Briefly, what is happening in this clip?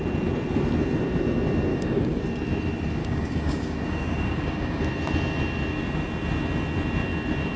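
Jet airliner cabin noise in flight: a steady low rumble of engines and airflow, with a faint steady high whine above it and a few faint clicks.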